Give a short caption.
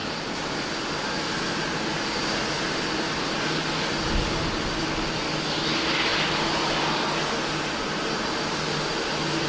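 Airbus A330-300 twin-engine jet landing.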